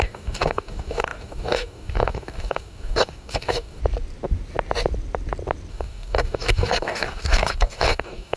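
Irregular sharp clicks and knocks, roughly two a second, picked up by a GoPro Hero 4 Black as the person carrying it walks. This is the camera's faulty clicking noise, which is heard better while walking.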